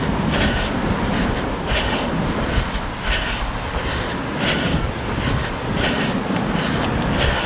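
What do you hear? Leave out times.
A runner's regular footfalls on a concrete sidewalk, heard as an even series of short slaps, over a steady rumble of wind on the microphone and road traffic.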